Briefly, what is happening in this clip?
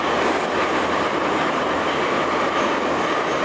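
An 81-717/714 'Nomernoy' metro train running through a tunnel, heard from inside the car: loud, steady running noise with a whine from the motors and gears, and occasional clacks from the wheels.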